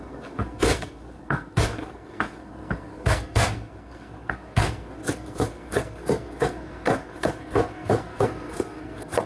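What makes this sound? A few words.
knife chopping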